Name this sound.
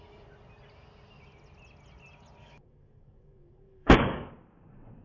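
air rifle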